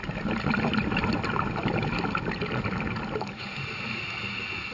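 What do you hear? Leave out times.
Scuba diver breathing through a regulator underwater.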